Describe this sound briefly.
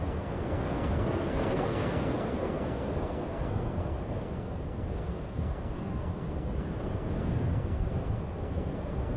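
Rough surf breaking and rushing in an inlet, with wind buffeting the microphone.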